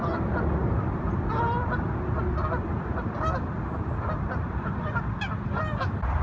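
Geese honking, many short calls in quick succession, over a steady low rumble that grows louder near the end.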